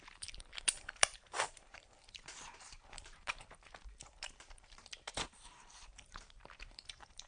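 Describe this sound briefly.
Close-miked chewing and mouth sounds of a person eating mackerel in okra soup with fufu by hand, with many sharp clicks and crunches scattered throughout.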